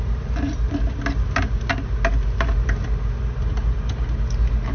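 Small plastic toy figurines being handled and moved on a surface: scattered light clicks and taps at irregular intervals over a steady low hum.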